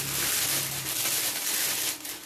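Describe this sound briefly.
Clear plastic packaging crinkling and rustling as it is handled and opened.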